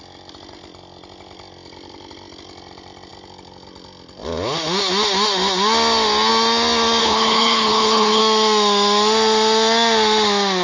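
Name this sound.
chainsaw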